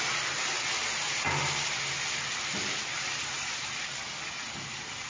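Milk sizzling as it hits a hot kadai of ghee-fried chopped walnuts and khoya, the hiss slowly dying down as the spatula stirs. Two sharp knocks, about a second in and near the end.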